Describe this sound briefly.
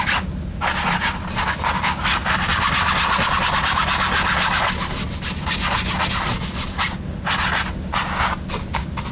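A 2-inch paintbrush scrubbing back and forth over an oil-painted canvas in quick, continuous strokes, blending the background colours.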